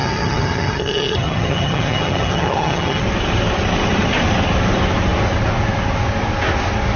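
Non-hydraulic surface grinder running with a steady machine hum while its table is inched from the push-button pendant. A short pitched tone sounds about a second in.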